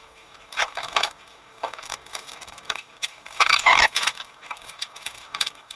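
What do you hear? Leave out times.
Hand tools working bolts on a steel motorcycle scissor lift as a wheel chock is bolted on: scattered metal clicks and clinks, with several short squeaky runs of tool noise.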